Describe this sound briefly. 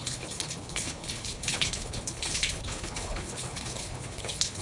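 Rain falling, with many separate drops ticking sharply and unevenly close to the microphone, in a phone field recording.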